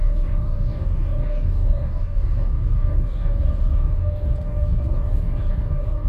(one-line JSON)
{"title": "vancouver, seabus to north vancouver, on it's way", "description": "sound of the motor and people talking in the sea bus cabin\nsoundmap international\nsocial ambiences/ listen to the people - in & outdoor nearfield recordings", "latitude": "49.30", "longitude": "-123.10", "timezone": "GMT+1"}